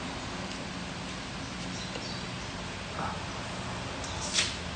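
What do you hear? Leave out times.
Pomelo peel and segment membranes being pulled apart by hand, giving a few short crackles and rustles over a steady low hum.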